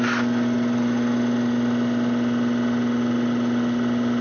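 Electric pottery wheel's motor humming steadily as the wheel spins under the clay, a constant low hum. A brief soft swish sounds just after the start.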